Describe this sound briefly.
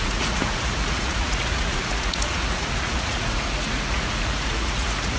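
Steady rain pattering on the surface of a pond, with a few sharper single drop ticks standing out.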